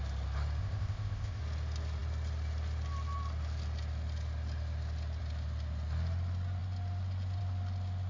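John Deere 4020 tractor engine running steadily while pulling a six-row corn planter, a loud low drone whose note shifts slightly twice.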